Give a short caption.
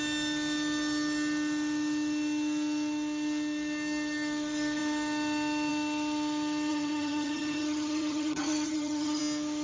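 A PADE six-axis CNC router cutting wood. The spindle whines at one steady pitch, with the hiss of the cutter milling out a hollow in a wooden chair part beneath it.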